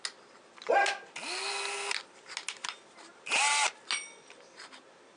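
A dog barks twice, once about half a second in and again about three and a half seconds in. Between the barks a Ryobi cordless drill is run briefly for under a second. Light clicks come from handling the drill.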